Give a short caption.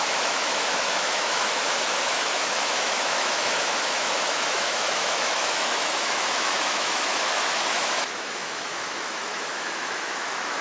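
Steady rush of a mountain stream's flowing water.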